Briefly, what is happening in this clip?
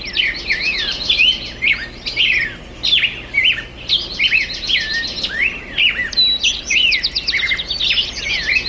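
Forest birds chirping and calling in a dense chorus of short, quick notes.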